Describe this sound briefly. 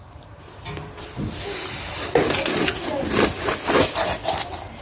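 Grass carp being cut on a boti blade.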